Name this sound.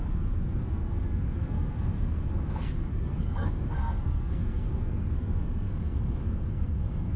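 airliner cabin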